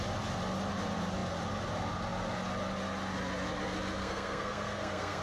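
Lifted pickup truck's engine held at high, steady revs in a burnout, its rear tyres spinning on asphalt. The engine note rises slightly about a second in and drops away shortly before the end.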